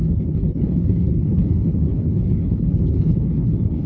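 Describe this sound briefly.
Steady airliner cabin noise: an even, loud low rumble of jet engines and airflow heard from inside the passenger cabin.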